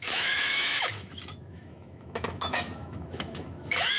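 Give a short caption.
Cordless power tool with a socket spinning out the bolts of a balancer shaft assembly, in repeated short bursts, each a quick rising whine as the motor spins up.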